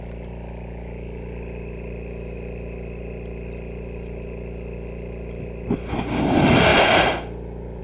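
Gasoline vapour igniting inside a steel vehicle gas cylinder: a short click, then a loud whoosh of burning gas rushing out of the valve port, building for about a second and cutting off suddenly. It is the expansion of the combusting gases, the principle of a gas turbine's combustion chamber.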